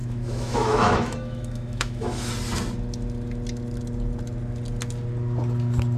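Steady low electrical-mechanical hum, with scattered crackles and soft rushing swells from a wood fire burning in a brick pizza oven.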